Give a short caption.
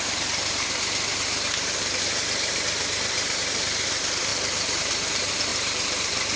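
Massey Ferguson 135 tractor engine running steadily under load, driving a tube-well pump through its PTO shaft and belt, with a steady rushing hiss of pumped water pouring out.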